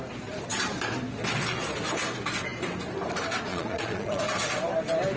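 Metal scoop and utensils clinking and scraping against a large metal cooking pot and steel serving bowls as rice is dished out, a string of sharp knocks at irregular intervals.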